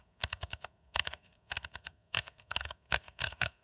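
The mechanical dials, switches and levers of a Fujifilm X100T camera being worked by hand: an irregular run of small, crisp clicks in quick clusters.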